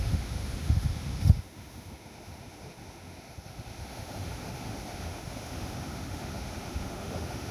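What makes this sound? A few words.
wind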